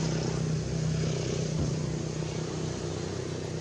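A motor vehicle engine running steadily, a constant low drone.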